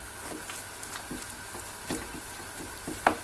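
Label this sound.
ladle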